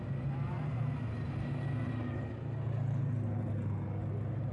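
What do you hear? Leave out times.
Drift car's engine running hard under sustained throttle as the car slides around the pad.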